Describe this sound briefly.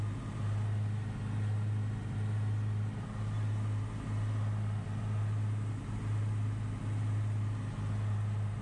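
Massey Ferguson 6180's six-cylinder diesel engine with a straight-pipe exhaust, running steadily under load while mowing, heard from inside the cab.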